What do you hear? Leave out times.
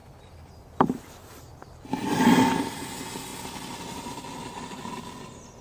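Joker Fireworks 'Rose' ground firework going off.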